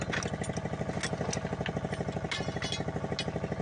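A small engine running steadily with an even, fast pulse, and a few sharp metallic clinks over it.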